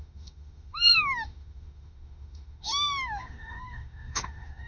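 Cat mewing: short, high-pitched mews about two seconds apart, each rising then falling in pitch, with fainter thin cries between them and a sharp click near the end.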